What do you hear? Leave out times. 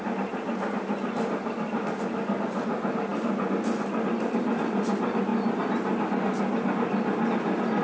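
Steam-hauled passenger train approaching: a steady rumble and hiss that grows slowly louder.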